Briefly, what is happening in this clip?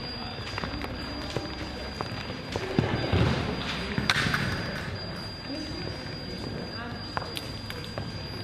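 Indistinct voices and scattered thuds and knocks echoing in a large sports hall, with a thin steady high tone that comes and goes.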